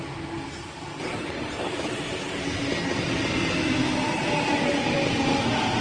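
Double-deck electric suburban train running along the platform, its wheels and motors on the rails getting louder from about a second in.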